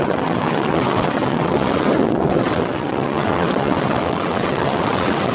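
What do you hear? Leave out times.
Wind buffeting the microphone over small waves breaking and washing up on a sandy shore, a steady rushing noise.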